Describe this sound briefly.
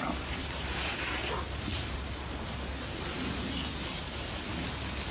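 Outdoor ambience with a steady high thin whine, and scattered rustles and snaps of vegetation as a wild Sri Lankan elephant works its trunk on a coconut palm.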